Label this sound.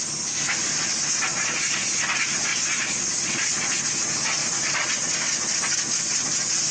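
spray gun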